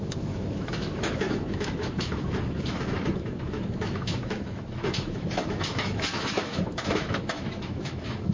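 Inside a car driving slowly over a rough dirt track: a steady low rumble of engine and tyres, with frequent rattles and knocks as the car jolts over bumps.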